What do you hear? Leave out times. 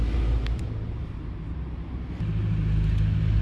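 A tabby cat meows.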